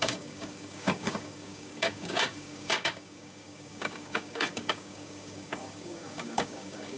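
Wooden spatula knocking against the sides of a steel kadai while stirring thick curry: about a dozen irregular sharp clicks, some in quick pairs, loudest around two and a half seconds in.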